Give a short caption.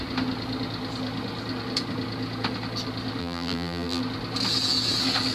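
Outboard motor running steadily at idle, with a fishing reel being cranked in, its gears making a fast fine whirring.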